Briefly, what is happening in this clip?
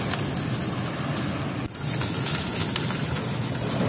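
Food sizzling in a frying pan on a portable gas stove as it is stir-fried.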